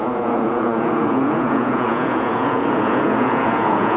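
500cc two-stroke motocross bikes racing on the track, their engines revving up and down in pitch and growing a little louder.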